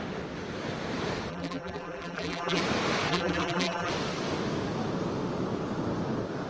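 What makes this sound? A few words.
ocean surf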